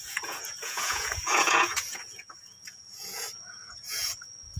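Eating sounds at a cooking pot: soft scrapes and rustles, with one louder burst about one and a half seconds in.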